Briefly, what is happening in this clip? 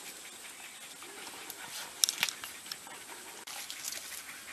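African wild dogs panting faintly as they rest after chasing down an impala.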